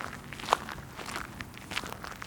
Sound effects > Human sounds and actions
Walking on gravel. Recorded with a Zoom H1essential